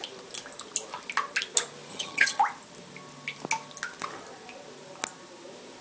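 Water sloshing and dripping in a sink as a phone in a rugged case is swished around by hand, with scattered small irregular splashes and drips. Near the end it is lifted out of the water.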